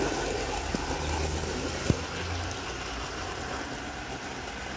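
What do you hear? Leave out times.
O gauge model Class 20 diesel locomotive and oil tank wagons running along the garden railway track: a steady rumble of motor and wheels on rail that slowly fades as the train moves away.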